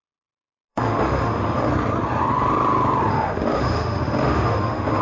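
Silent for about the first second, then street noise: vehicle engines running with a steady low rumble, amid the noise of a crowd.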